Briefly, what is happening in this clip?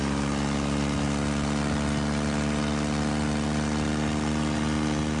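Tractor diesel engine running at a steady pitch.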